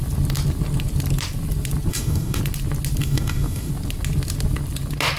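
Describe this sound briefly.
Campfire crackling: a steady low rumble of burning wood with frequent small crackles and three louder pops.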